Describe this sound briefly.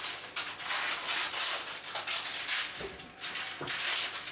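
Greaseproof paper rustling and crinkling as a sheet is pulled from the roll and handled over a baking tray.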